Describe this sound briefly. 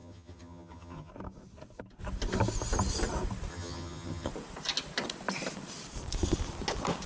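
Hands working inside a Toyota Yaris door cavity on the door lock mechanism: irregular clicks, knocks and rattles of metal parts, rods and clips, with low rumbles between them.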